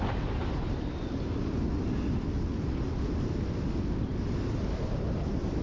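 Strong wind buffeting the microphone as a windfoil board sails at speed, a steady low rumble with water rushing and splashing past underneath.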